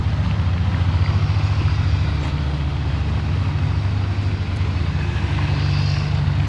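A steady low motor drone with a faint hiss above it.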